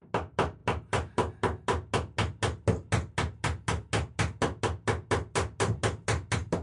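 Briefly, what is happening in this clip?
Rapid light hammer blows on copper boat rivets, peening them over in the wooden planking.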